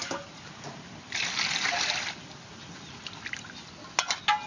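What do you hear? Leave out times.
Water splashing and sloshing in a metal basin as hands wash tomatoes and cilantro.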